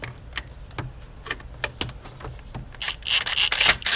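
A cordless drill drives a socket on an extension to tighten the battery hold-down bolt. A few scattered metal clicks come first. About three seconds in, the drill starts a loud, fast rattle of rapid clicks as it runs the bolt down tight.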